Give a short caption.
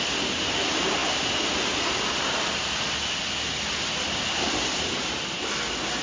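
High-pressure water spraying from truck-wash wands onto a semi tractor's cab, a loud steady hiss of spray with a constant high tone running underneath.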